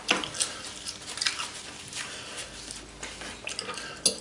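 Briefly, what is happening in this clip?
A person loudly slurping creamy carbonara fettuccine noodles, a wet sucking sound coming in many short, irregular bursts.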